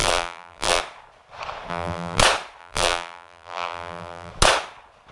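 CZ 82 pistol firing 9x18 Makarov rounds: six shots in three quick pairs, each about half a second apart, with a short echo trailing every shot.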